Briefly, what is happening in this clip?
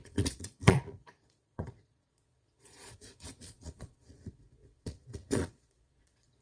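Kitchen knife cutting through a perch's bony, spiny fins and skin on a wooden cutting board: quick rasping, sawing strokes in several bursts.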